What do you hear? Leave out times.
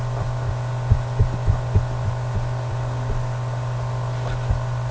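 Steady low electrical hum with a scattering of soft, irregularly spaced low thumps.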